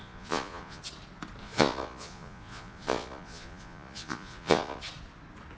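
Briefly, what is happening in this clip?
Tennis rally on a hard court.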